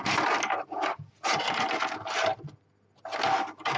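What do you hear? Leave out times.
Handling noise from a Honeywell Micro Switch keyboard's case being shifted and turned over on a cutting mat: irregular scraping and knocking that comes in clusters with short pauses.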